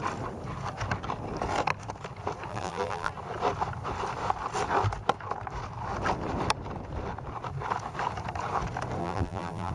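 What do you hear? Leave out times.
Wind buffeting the microphone of a camera carried aloft on a balloon tether, mixed with a constant run of quick clicks and rattles.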